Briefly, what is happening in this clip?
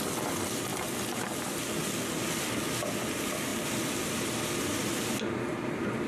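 Diced beef sizzling in a pot while it is stirred and scraped with a wooden utensil, over a steady hum.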